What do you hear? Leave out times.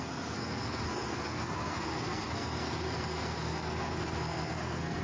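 Heavy diesel truck engines labouring uphill on a hairpin bend.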